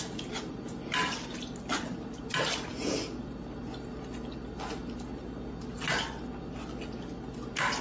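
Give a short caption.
A dog eating dry kibble from a food bowl.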